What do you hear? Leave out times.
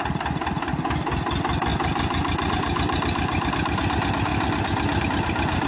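Tractor diesel engines working hard under load: a mud-bound Eicher 364 hauling a loaded trolley, its rear wheel spinning in the mud.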